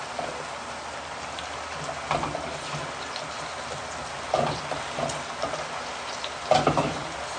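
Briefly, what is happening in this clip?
Sliced bell peppers and onions sizzling in a frying pan. A wooden spoon knocks and scrapes against the pan now and then.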